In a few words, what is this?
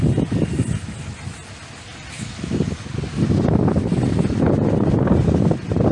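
wind noise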